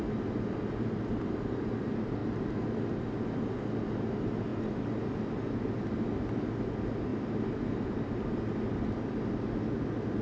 Walking Festival of Sound
13 October 2019
Air vent outside Cluny Bar